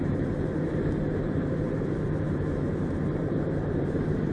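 Steady road noise and engine hum heard from inside a car's cabin at highway speed, with no sudden sounds.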